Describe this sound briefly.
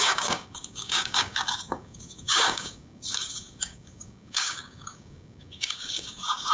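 Kraft paper being folded and creased by hand: irregular bouts of crisp rustling and crinkling, with sharp snaps as folds are pressed flat.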